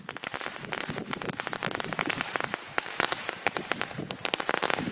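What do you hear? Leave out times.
Nico 'Unicorn Impressions' 25-shot fireworks cake firing.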